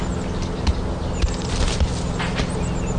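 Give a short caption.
Flat adze end of a pick mattock scraping and chopping through wood-chip mulch and soil.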